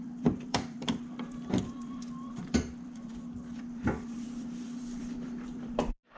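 Sharp plastic clicks and knocks as a hard plastic trim piece beside a Toyota Tundra's headlight is pried and pulled loose by hand, over a steady low hum. The sound cuts off abruptly a little after five and a half seconds in.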